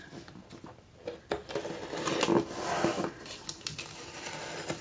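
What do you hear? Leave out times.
Box cutter blade slitting the packing tape along the edges of a cardboard box: faint scraping and small ticks of the blade through tape and cardboard.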